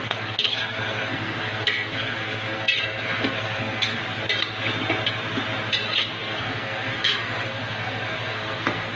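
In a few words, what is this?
ladle and pot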